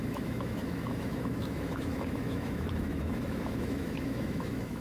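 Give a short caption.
A tabby-and-white domestic cat eating soft wet food from a clear bowl, with many small wet clicks and smacks of chewing and lapping, over a steady low background hum. The cat has just had teeth extracted.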